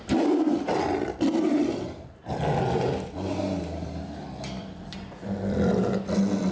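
Tigress snarling and growling at close range in several loud bursts, with a short break about two seconds in: a defensive, agitated response to being darted with a vaccine.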